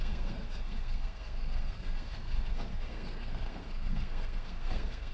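Small fishing boat's outboard motor running steadily as the boat moves along, a constant low rumble.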